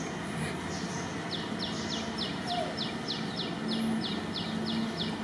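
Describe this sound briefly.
A bird calling.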